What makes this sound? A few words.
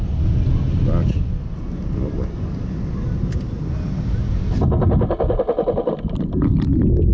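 car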